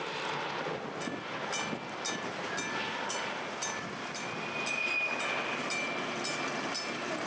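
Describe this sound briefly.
Passenger train led by an EMD F7A diesel locomotive rolling past close by, its coach wheels clicking over the rail joints.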